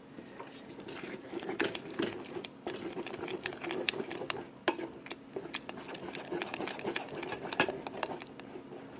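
Wooden spoon stirring thick, wet rice in a pot, with many irregular scrapes and clicks against the pot over a steady low hum.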